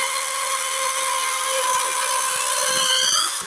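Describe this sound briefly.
Air escaping through the stretched neck of a latex balloon, making a steady high squeal.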